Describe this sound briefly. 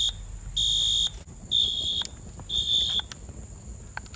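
Fire-damaged Wheelock AS fire alarm horn strobe sounding its horn in the temporal-3 evacuation pattern.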